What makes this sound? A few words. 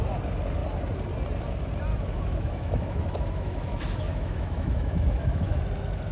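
wind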